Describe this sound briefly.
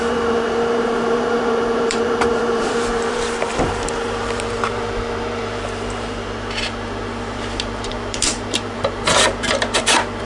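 A cassette being loaded into a Tandberg IS10 language-lab cassette deck.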